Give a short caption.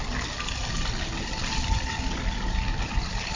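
Floor fountain's water jets spraying up from nozzles in the paving and splashing back onto the wet stone, a steady rushing hiss.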